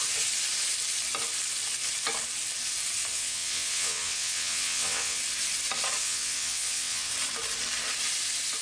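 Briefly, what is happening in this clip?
Bone-in ribeye steak sizzling hard in oil and melting butter in a frying pan, a steady frying hiss. Tongs and a basting spoon tap and scrape against the pan now and then as the steak is turned and basted.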